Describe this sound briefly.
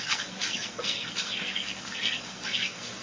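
Soft, irregular rustling and crinkling of tissue wrapping as fingers work it back from a packed tarantula.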